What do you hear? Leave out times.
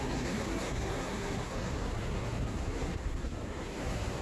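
Ocean surf washing over a rocky shore, with wind buffeting the microphone.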